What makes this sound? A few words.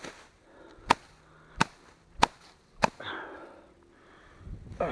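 fish handling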